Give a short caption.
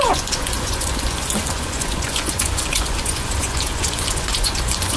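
Kittens eating wet cat food from small dishes, with faint clicks of chewing and licking throughout.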